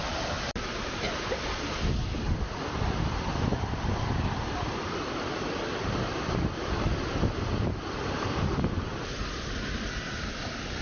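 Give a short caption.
Düden Creek rushing steadily over a low ledge of white-water rapids.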